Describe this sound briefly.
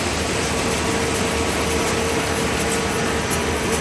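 Oyang high-speed paper bag machine running: a steady mechanical whir and rumble that slowly gets louder.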